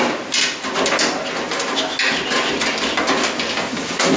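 Metal side panel of a desktop PC case being slid and pressed into place by hand: a series of short metallic clicks and scrapes, the loudest just after four seconds in.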